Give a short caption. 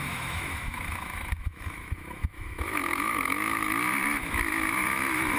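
Motocross bike engine heard from on board, revving up and down over and over as the rider works the throttle and gears around the track.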